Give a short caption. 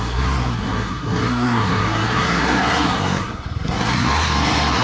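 Enduro dirt bike engine revving hard and unevenly as it climbs a steep trail, the throttle blipped on and off.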